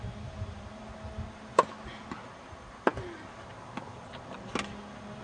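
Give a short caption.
Tennis ball struck by rackets in a rally.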